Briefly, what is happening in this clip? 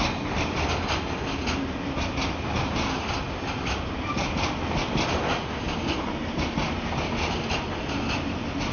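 Container freight wagons passing at speed: a steady rumble with repeated clacks of wheels over rail joints.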